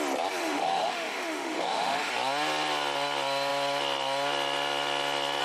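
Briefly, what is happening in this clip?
Gas chainsaw bucking poplar logs, revving up and down between cuts and running at high revs under load through the wood.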